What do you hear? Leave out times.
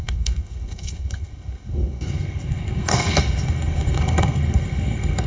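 Scattered small metallic clicks and taps of a toothed band clamp being handled and worked with CV boot clamp pliers on a rubber throttle body boot, a few sharper clicks standing out, over a steady low hum.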